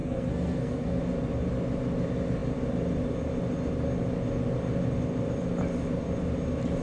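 Steady low mechanical hum with several held tones, unchanging throughout.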